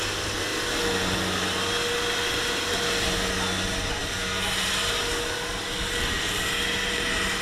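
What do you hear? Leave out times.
Tracked rice combine harvester running, its diesel engine steady under load as it drives.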